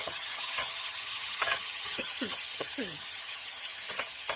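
Water sizzling and hissing in a hot wok of sautéed vegetables and spice paste, with a metal spatula clicking and scraping against the pan. A few of the scrapes fall in pitch around the middle.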